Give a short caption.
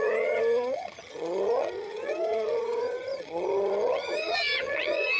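Spotted hyenas calling.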